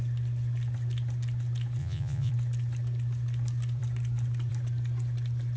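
A cat eating wet food from a metal can, chewing and lapping with many small, quick clicks, over a steady low hum.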